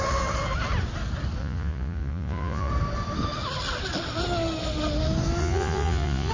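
Twin Turnigy XK3674 2200kV brushless motors of an RC mono speed boat whining at speed on 6S. The pitch falls away about half a second in, comes back, dips briefly, then climbs slowly toward the end. A low rumble runs underneath.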